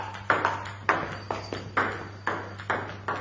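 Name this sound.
table tennis ball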